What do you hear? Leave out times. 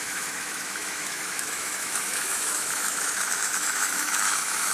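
Märklin H0 model trains running on metal M-track: a steady metallic rolling rattle of wheels on the rails over a constant low hum.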